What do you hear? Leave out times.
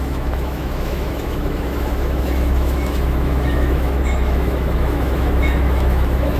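A tour boat under way: its engine runs steadily as a low rumble under a hiss of water.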